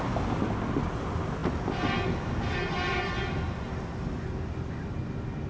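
Horn from a track maintenance machine sounding short blasts, one at the start and two more a little under a second apart about one and a half seconds in, over the rumble of street traffic. A few sharp knocks come about half a second in as a pickup rolls over the crossing rails.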